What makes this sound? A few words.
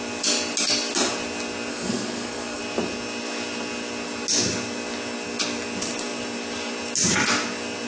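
hand tools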